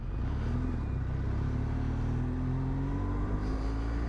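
BMW R 1200 GS boxer-twin engine running under way, heard from the rider's seat with wind noise, its pitch rising steadily as the bike accelerates. The sound cuts out abruptly for an instant near the end.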